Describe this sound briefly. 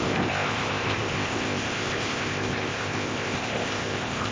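International Harvester tractor engine driving a PTO wood chipper that is shredding poplar limbs, a steady loud drone whose tone shifts a few times.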